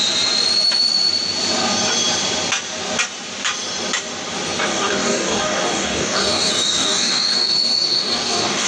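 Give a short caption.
Mechanical flywheel punch press at work on aluminium scaffolding profiles: a steady machine din broken by sharp metal knocks of strokes and handled parts.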